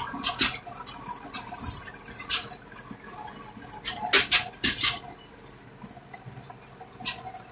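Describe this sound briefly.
Deutz tractor driving slowly over a rough lane, heard from inside the cab: irregular clicks and rattles over a low engine drone that swells a little in places. A brief rushing hiss comes late on.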